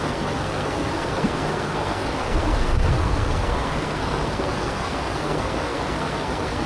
Władysława Łokietka, Gorzów Wielkopolski, Polska - Kłodawka river.
Little cascade on the Kłodawka river.
województwo lubuskie, Polska, 15 February 2020, ~13:00